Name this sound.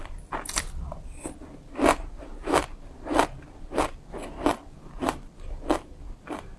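chewing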